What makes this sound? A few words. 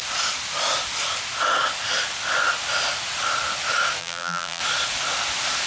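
breathing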